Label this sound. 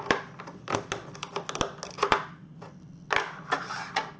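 marble run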